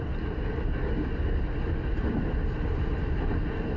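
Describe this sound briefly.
Shinano Railway SR1 series electric train running on the line, heard from inside the train: a steady rolling rumble of wheels on rail.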